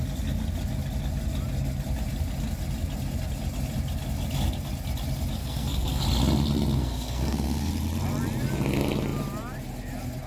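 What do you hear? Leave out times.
A car engine idling close by, a steady low hum with an even pitch.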